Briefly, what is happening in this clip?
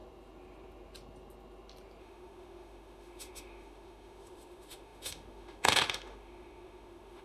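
Hair and flexi rods being handled: soft rustles and small clicks as foam flexi rods are unrolled and pulled out of curled locs.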